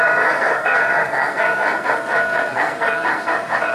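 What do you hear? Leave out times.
HO-scale model freight cars rolling past on the track, with a steady rolling noise and short repeated clicks and rings from the wheels. Under it.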